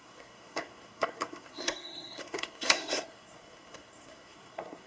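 Scattered metal clicks and clacks from a swivel TV wall-mount arm and its bracket being moved and handled, with a cordless drill held against it; two short high whines come about two and three seconds in.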